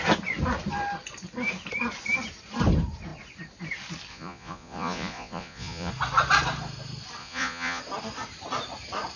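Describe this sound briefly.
Farm poultry calling on and off, in short calls.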